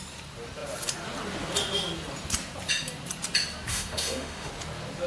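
Scattered clinks and taps of tableware (plates, glasses, utensils), a couple of them ringing briefly, over a steady low hum.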